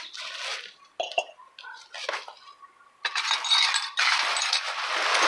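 Plastic trash bags rustling as they are dragged around in a dumpster, loud from about three seconds in, with sharp clinks from something broken inside a bag.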